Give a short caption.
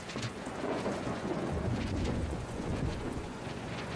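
Steady rain falling.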